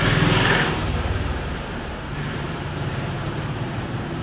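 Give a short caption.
A road vehicle passing by.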